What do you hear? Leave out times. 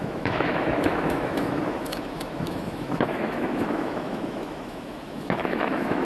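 Aerial firework shells bursting.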